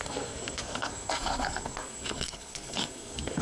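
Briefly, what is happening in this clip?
Irregular clicks and taps of hands handling a Sony Ericsson W995 mobile phone and taking off its back cover to open the battery compartment.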